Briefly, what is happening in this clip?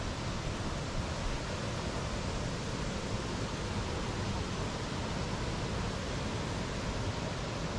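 Waterfall pouring into its plunge pool: a steady, even rush of falling water.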